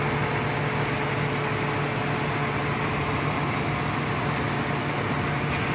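Steady low hum and rush of background machinery running in a repair shop, with a few faint ticks.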